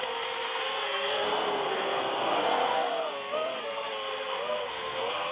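FPV quadcopter's motors and propellers whining, heard close from the onboard camera. The pitch wavers up and down as the throttle changes, and a rush of air builds around one and a half to two and a half seconds in, as the pitch rises.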